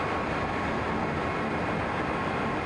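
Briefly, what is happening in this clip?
Tram running along a city street, heard from inside: a steady rumble of wheels on rails.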